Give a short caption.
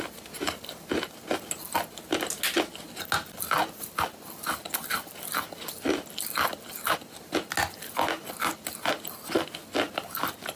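Close-miked biting and chewing of dry clay chunks.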